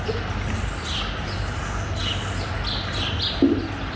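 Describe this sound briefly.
Birds chirping.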